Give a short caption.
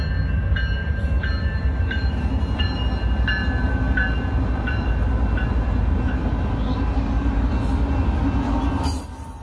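Union Pacific intermodal freight train rolling through a grade crossing: a steady low rumble from the train.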